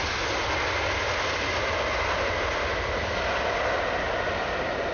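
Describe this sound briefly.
British Airways Boeing 747-400's four jet engines running as the airliner rolls out along the runway after landing. The sound is a loud, steady rush.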